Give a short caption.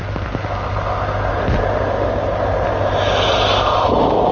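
Film storm effect: heavy rain rushing in swelling waves.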